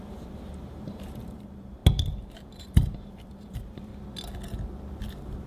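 Watermelon cubes tipped from a glass measuring jug into a plastic blender cup. Two sharp knocks about one and a half and two and a half seconds in, followed by several lighter taps and wet knocks as the pieces settle.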